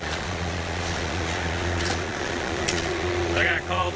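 Concrete pump running: a steady low drone with a steady hum over it.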